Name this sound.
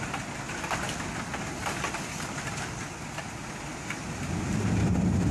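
thunderstorm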